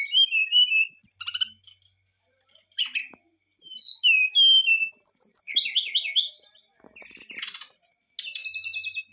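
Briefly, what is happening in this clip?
Brown-chested jungle flycatcher singing: a run of high, varied whistled phrases separated by short pauses.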